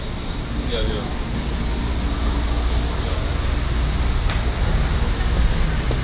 Walking in the Street, Traffic Sound
福建省, Mainland - Taiwan Border